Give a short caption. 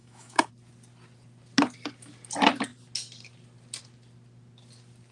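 Strands of glass beads and a small plastic bag being handled: scattered crinkles, rustles and light clicks, with a faint steady electrical hum underneath.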